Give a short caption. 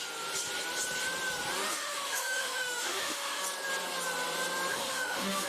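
Electric air blower running, blowing dust out of a laptop's cooling fan and heatsink: a steady rushing noise with whining tones that glide up and down in pitch.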